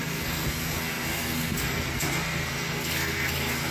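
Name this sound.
kitchenware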